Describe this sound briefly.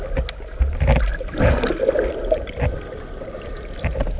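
Water heard through a camera held underwater while snorkeling.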